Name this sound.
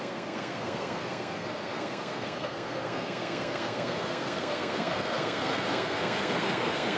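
water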